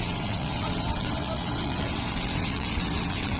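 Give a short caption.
Tractor diesel engine running steadily, a low even hum with a constant pitch.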